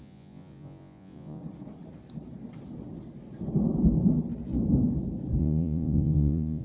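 Thunder rolling: a low rumble that builds steadily, grows loud about three seconds in and rolls on for several seconds before easing near the end.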